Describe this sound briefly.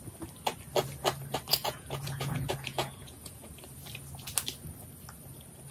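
Close-miked mouth sounds of eating pizza and french fries.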